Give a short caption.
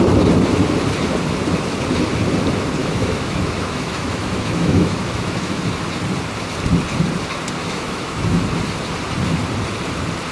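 Heavy rain falling steadily in a thunderstorm.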